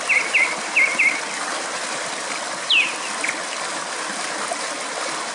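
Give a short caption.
Nightingale singing in separate phrases, fast series of repeated notes and short high whistles with pauses between, over the steady rush of flowing water.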